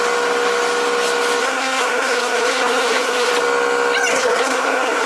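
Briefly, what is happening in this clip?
Pedestal buffing machine running with a steady hum while a guitar body's finish is pressed against the spinning buffing wheel, giving a rubbing hiss that swells with each pass.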